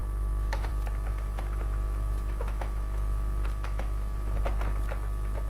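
Typing on a laptop keyboard: soft, irregularly spaced keystroke clicks, a few a second with short pauses.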